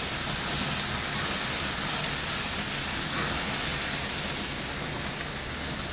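Glazed chicken pieces sizzling on a gas grill: a steady hiss of fat and sugary glaze dripping onto the hot grates and flaring. One short click near the end.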